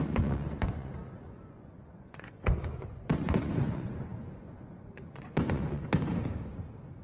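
Aerial firework shells bursting in the distance: about eight sharp bangs in clusters of two or three, each trailing off into a rolling, echoing rumble.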